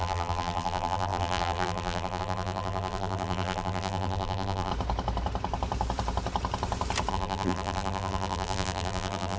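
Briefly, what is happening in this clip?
A small engine runs steadily with a fast, even beat. Occasional sharp knocks and rattles sound over it.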